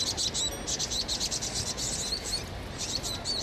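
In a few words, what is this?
parrotbill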